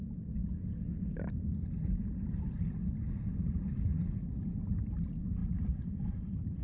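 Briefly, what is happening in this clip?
Waterfall's rushing water.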